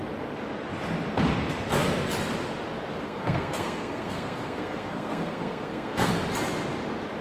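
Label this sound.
basketball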